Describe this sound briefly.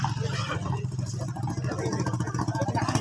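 Motorcycle engine running steadily at low revs.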